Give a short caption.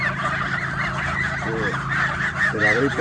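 A flock of domestic geese honking and calling over one another while crowding to be fed.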